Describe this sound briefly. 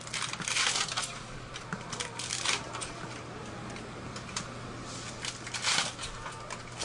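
Scissors snipping through a bundle of dragon's beard candy strands: several short, crisp, hissy snips with small metallic clicks.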